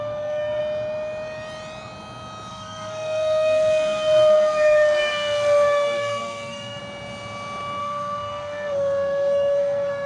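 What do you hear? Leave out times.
Whine of a 50mm electric ducted fan on a model A-4 Skyhawk jet in flight.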